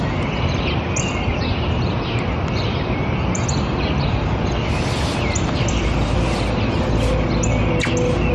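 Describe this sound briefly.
Small birds chirping on and off over a steady, quiet outdoor background hiss.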